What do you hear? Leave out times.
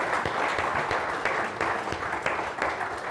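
Audience applauding.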